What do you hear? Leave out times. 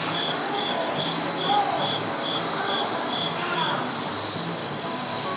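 Outdoor insect chorus: a steady high-pitched trilling.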